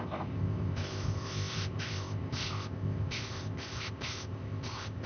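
A small Harbor Freight spray gun, run off an air compressor, spraying paint in about ten short bursts: a hiss that stops and starts as the trigger is worked, over a steady low hum.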